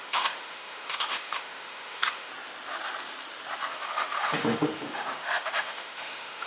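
Marker pen tip scratching and rubbing across a canvas as lines are drawn, with a few sharp light clicks in the first half and a brief low sound about four and a half seconds in.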